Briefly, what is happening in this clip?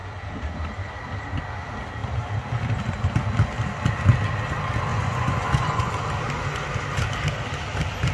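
Model container train running past on the layout track: a steady rumble of wheels and motor.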